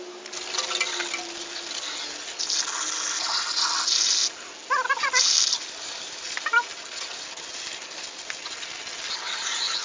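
Jet of water from a hose spraying onto a soapy car wheel and tyre, rinsing off the suds: a steady hiss and splatter that comes and goes as the spray moves. A few short chirps come through about four and a half and six and a half seconds in.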